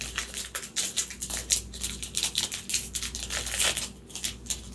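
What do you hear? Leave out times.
Wrapper of a football trading-card pack being torn open and crinkled by hand: faint, irregular crackling and tearing throughout.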